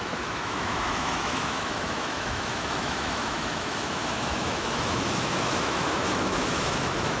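Small sea waves washing against shoreline boulders, a steady hiss that swells a little twice, with wind rumbling on the microphone.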